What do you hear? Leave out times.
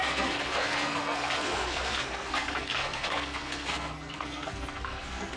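Buildings collapsing.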